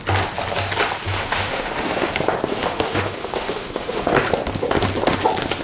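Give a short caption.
Rustling and crinkling of a diamond-painting canvas, its clear plastic film and paper cover, as it is handled and rolled.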